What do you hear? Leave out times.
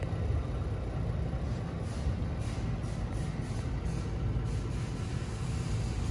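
Ford Transit AWD van's engine running steadily at idle.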